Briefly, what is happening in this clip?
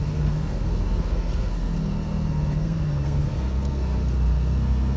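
Jeep Wrangler's engine and redone exhaust running while driving, the engine pitch rising and falling with the throttle over a steady low rumble.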